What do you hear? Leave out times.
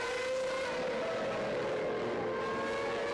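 Several racing cars' engines at high revs, passing on the circuit. Their pitches overlap and climb slowly as they accelerate, loud throughout.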